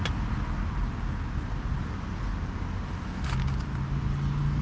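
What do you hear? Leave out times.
Steady rumble of road traffic circling the roundabout.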